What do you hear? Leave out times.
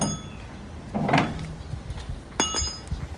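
Aluminium folding loading ramps clanking and rattling as they are unfolded and set onto a pickup's tailgate.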